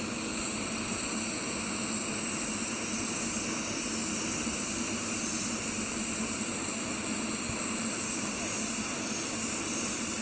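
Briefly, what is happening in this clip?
TIG welding arc on a stainless steel root pass, a steady hiss with a low hum underneath.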